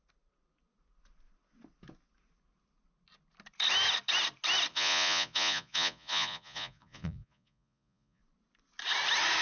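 Cordless drill driving screws through a steel angle bracket into a timber stud: a string of short stop-start bursts of the motor, then one steady run of about two seconds near the end.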